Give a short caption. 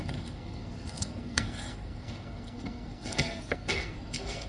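Cutlery clinking and scraping against plates as people eat, in irregular, quick clicks and clinks with now and then a brief ring.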